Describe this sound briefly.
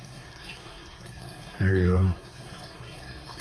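Air-driven aquarium sponge filter bubbling and trickling steadily, over a faint low hum.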